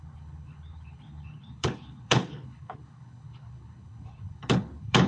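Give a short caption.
Hammer driving nails into a wooden speaker box.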